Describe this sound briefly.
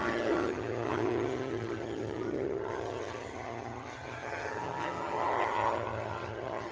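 Propeller aircraft engine droning as it flies past and turns, its pitch slowly sweeping down and up several times.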